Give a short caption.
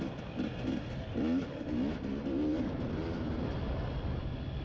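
2020 KTM 300 EXC's single-cylinder two-stroke engine revving up and falling back again and again as the throttle is worked.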